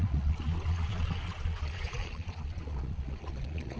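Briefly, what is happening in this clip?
Wind rumbling on the microphone, with the rustling of a nylon carry bag as a small electric outboard is pulled out of it.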